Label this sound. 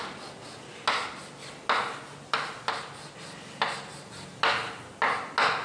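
writing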